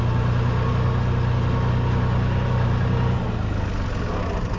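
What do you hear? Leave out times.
Fiat Someca 500 tractor engine running during ploughing.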